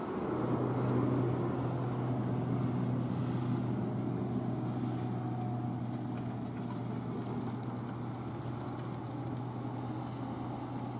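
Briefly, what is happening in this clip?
Case IH Quadtrac 620 tracked tractor's diesel engine running steadily under load, pulling a Horsch Tiger 8 MT disc cultivator through stubble.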